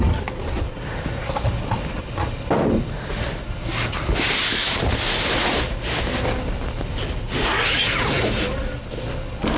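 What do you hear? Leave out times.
A cardboard kit box being opened and its contents handled: the cardboard scrapes and rubs, plastic parts bags rustle in several swells, and there are a few light knocks.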